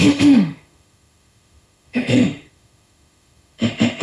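A young woman clearing her throat several times, in three short bouts with gaps of a second or more between them.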